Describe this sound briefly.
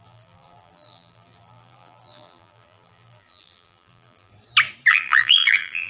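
Olive-winged bulbul singing.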